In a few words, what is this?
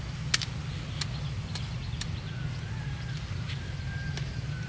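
vegetable stalks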